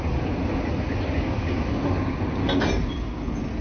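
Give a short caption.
FVV articulated tram rolling slowly past with a steady low running noise of wheels and running gear.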